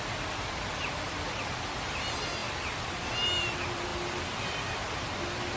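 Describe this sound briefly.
Asian small-clawed otters calling: short, high-pitched, cat-like mewing chirps, repeated in scattered bursts.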